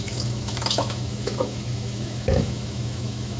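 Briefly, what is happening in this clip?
Thick pasta sauce squelching and dripping out of an upturned glass jar into a pot of noodles.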